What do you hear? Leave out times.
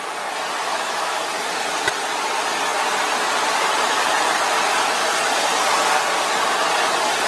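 Vacuum cleaner running steadily with a loud hiss of suction as its brush nozzle is drawn over a cat.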